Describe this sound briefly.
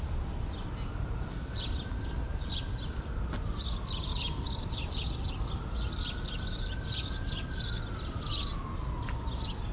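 Small birds chirping in quick, high calls throughout.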